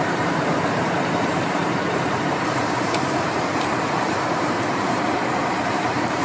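Steady street background noise at a food stall, with the low running of passing and idling traffic.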